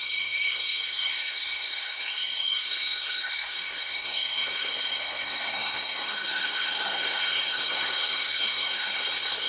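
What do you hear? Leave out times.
Several electric fire-alarm bells ringing together continuously in a dense, steady ring. Short blasts of a whistle are blown over them again and again at uneven intervals.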